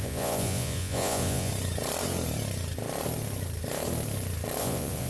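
The X-Pro Storm 125cc pit bike's single-cylinder four-stroke engine, freshly fitted with a big bore kit and race head, running steadily during its first break-in run, with a regular pulse a little under once a second.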